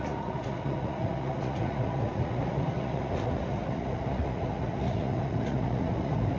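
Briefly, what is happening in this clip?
Tram 642 running along its track, heard from inside the car: a steady rumble of wheels and running gear with occasional light clicks from the track.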